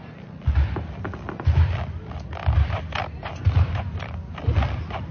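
Fireworks crackling with many small sharp cracks, under five deep thumps that come evenly about once a second.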